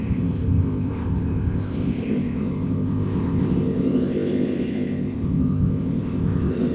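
Double-stack intermodal well cars rolling past close by: a steady rumble of steel wheels on the rails, with a low hum that comes and goes.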